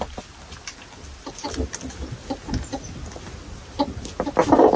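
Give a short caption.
Silkie chicken clucking in runs of soft pitched calls.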